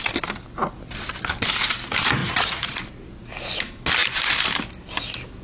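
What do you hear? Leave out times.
Paper being torn and crumpled by hand, a string of short irregular rustling rips with brief pauses between them.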